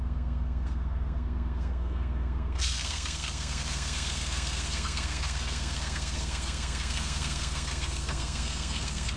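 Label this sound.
engine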